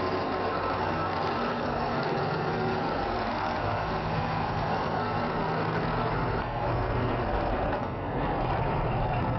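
Loud, steady machinery drone of a container ship, with a faint steady whine running through it. It briefly drops in level twice in the second half.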